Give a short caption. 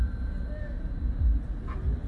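Low rumble of a lowered car's engine and exhaust as it rolls past at low speed.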